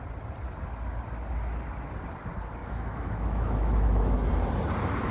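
Street traffic: a vehicle passing, its noise growing louder to a peak about three and a half to four and a half seconds in, over a low rumble.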